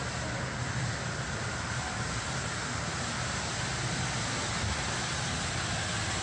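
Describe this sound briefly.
Dyson V8 Carbon Fibre cordless stick vacuum running steadily with its soft roller cleaner head, sucking up fine dust from a test strip.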